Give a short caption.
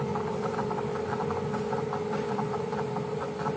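Electric potter's wheel running steadily: a motor hum with a fast, even rattle as the wheel head spins.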